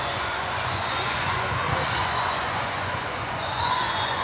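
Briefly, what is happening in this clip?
Din of a large indoor volleyball hall: many voices and crowd chatter echoing, with short high squeaks of shoes on the sport court and ball contacts through a rally.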